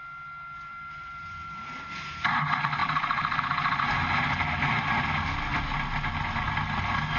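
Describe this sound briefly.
Stock car race car's V8 engine, heard from inside the cockpit.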